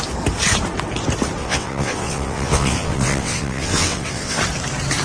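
Footsteps of people walking on a path strewn with dry leaves, an irregular series of steps.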